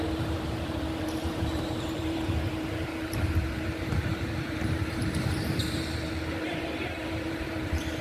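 Indoor gym basketball game: a ball bouncing on the hardwood and players' voices calling out, over a steady hum.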